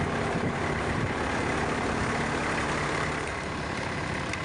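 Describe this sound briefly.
2008 Peterbilt 340 dump truck's diesel engine idling steadily; the character of the engine note changes abruptly a few times.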